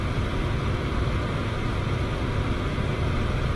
workum, het zool: in front of marina building - the city, the country & me: outside ventilation of marina building
the city, the country & me: august 2, 2012
Workum, The Netherlands, 2 August 2012, ~00:00